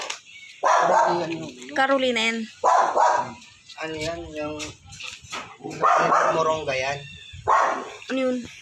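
A dog barking repeatedly, in short loud barks at irregular intervals of about a second.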